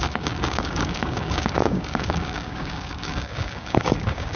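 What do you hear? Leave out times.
Camera microphone jostled on a road bike ride: a steady run of crackles, rattles and clicks.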